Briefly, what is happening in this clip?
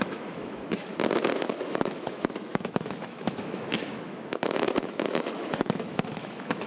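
Fireworks display.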